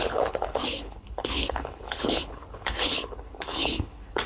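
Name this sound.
spatula scraping pan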